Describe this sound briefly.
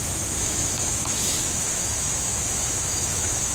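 A steady, high-pitched chorus of insects chirring, with a few faint clicks scattered through it.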